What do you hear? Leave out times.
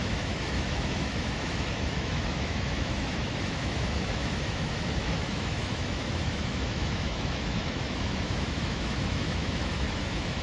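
Tahquamenon Upper Falls pouring over its brink, heard close up: a steady, unbroken rush of falling water that does not change.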